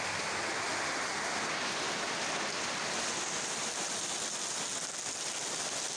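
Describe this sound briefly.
Heavy rain falling steadily, a dense even hiss of a downpour on the ground, roofs and trees.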